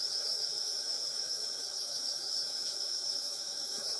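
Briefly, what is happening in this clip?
A steady, high-pitched chorus of insects, drawn out without a break, over a faint low background hum.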